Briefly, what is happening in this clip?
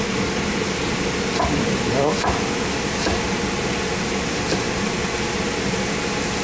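Food sizzling steadily in a hot wok, with a few scattered sharp knocks of a cleaver coming down on a wooden cutting board as scallions are sliced.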